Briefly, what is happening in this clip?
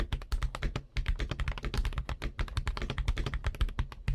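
Typing on a Keychron V5 mechanical keyboard fitted with Akko Starfish switches, broken in with 240K actuations, and PBT Cherry-profile keycaps: a steady stream of keystrokes.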